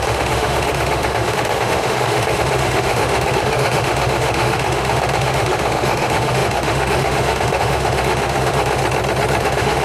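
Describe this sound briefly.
Electric sewing machine running steadily at speed with a fast, even stitching rhythm, sewing two fleece throws together.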